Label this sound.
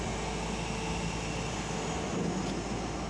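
machinery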